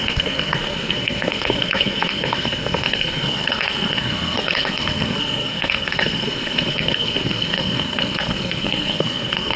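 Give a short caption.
Wood fire crackling.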